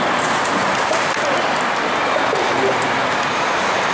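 Domestic pigeons cooing softly over faint background hum, with a single sharp click about one and a half seconds in.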